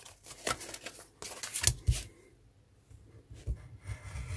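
Craft knife blade scraping through thick patterned card on a cutting mat, pressed hard in short strokes on a second pass round the cut, with a pause about halfway and the loudest stroke about two seconds in.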